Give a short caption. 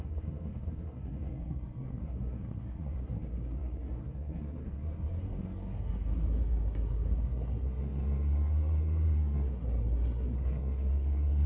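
Cabin sound of a NefAZ-5299 city bus under way: a loud, steady low engine drone and road noise that swells louder several times, with a faint whine rising and falling in pitch.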